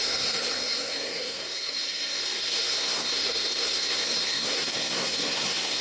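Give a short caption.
Electric hand mixer running, its beaters whisking eggs in a plastic bowl until frothy.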